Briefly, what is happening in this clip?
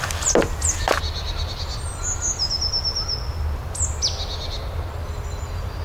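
Small songbirds calling in woodland: short high chirps and a few quick descending trills, over a faint steady low rumble.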